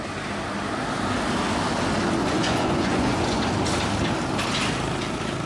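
Heavy fuel tanker truck driving past on a road. Its engine and tyre noise swells to a peak about three seconds in, then fades.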